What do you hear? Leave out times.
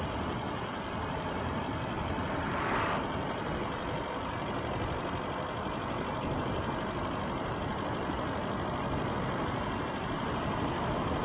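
Steady, loud road noise and wind buffeting picked up by a camera mounted low on a bicycle riding over rough, patched asphalt.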